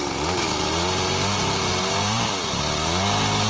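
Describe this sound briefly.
Jonsereds 1020 two-stroke chainsaw running near full throttle while sawing into a tree stump.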